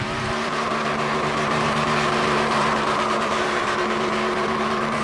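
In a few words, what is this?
race car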